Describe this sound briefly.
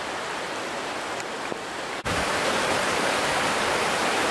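Shallow mountain river rushing over rocks in a steady, even roar of water.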